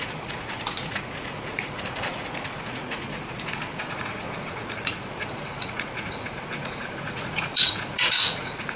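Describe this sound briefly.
Metal spoon clinking and scraping against a bowl as tomato sauce is spooned out over a dish: a few light taps.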